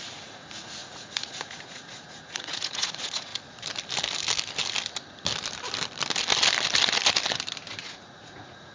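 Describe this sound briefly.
A cut-open seasoning sachet crinkling as it is tipped and shaken over a pot, its powder emptying into the broth.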